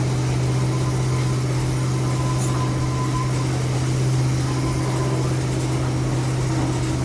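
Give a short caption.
Small locomotive engine running with a steady, unchanging low drone as the train rolls along.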